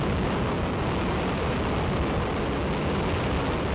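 Ares I first-stage five-segment solid rocket motor firing in a horizontal static test: a loud, steady, deep rushing noise that does not let up.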